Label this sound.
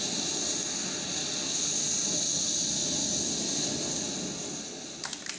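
hiss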